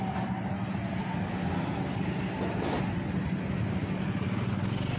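Street traffic at close range: car and motorcycle engines running in a steady low hum, with a short rush of noise about halfway through and the hum growing a little louder near the end.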